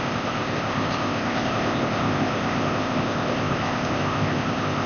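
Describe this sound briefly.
Steady drone of factory machinery, polypropylene tape-winding machines running.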